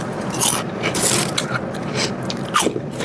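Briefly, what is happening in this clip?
Potato chips being eaten: a handful of sharp crunches and crackles.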